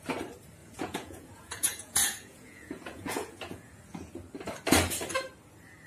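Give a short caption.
A steel spoon clinking and scraping against a kadai in irregular knocks, while crushed fennel seeds sizzle in hot oil.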